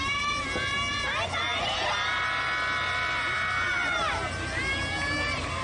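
A group of girls' voices shouting a cheer together, high-pitched: short rising shouts at first, then one long held call from about one and a half seconds in, and another shout near the end.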